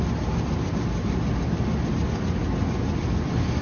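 Steady low rumble with a faint hiss, even throughout, with no distinct knocks or sizzles standing out.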